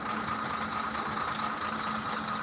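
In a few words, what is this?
vehicle engine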